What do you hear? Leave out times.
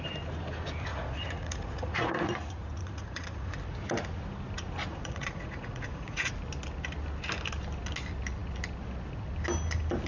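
Irregular small clicks and metallic clinks of a panel-mount push-button switch being fitted and tightened into a plastic push-button case, the plastic housing and metal nut knocking in the hands.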